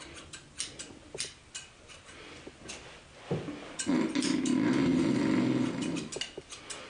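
Hair-cutting scissors snipping, a series of short sharp clicks. About four seconds in, a low drawn-out voice-like drone lasts about two seconds.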